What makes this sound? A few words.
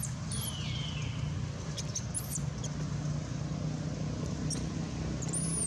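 monkey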